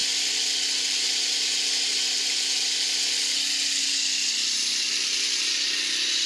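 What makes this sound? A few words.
generator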